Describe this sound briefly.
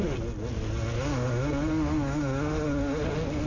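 KTM 250 SX single-cylinder two-stroke motocross engine under hard riding, revving up and dropping off again and again as the throttle is worked through bends and jumps. It is heard from on board the bike.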